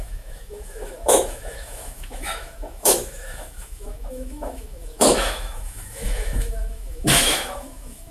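Three sharp clicks a couple of seconds apart, the last the loudest, then a short rustling hiss: handling noise from a lifter fastening his weightlifting belt before a deadlift.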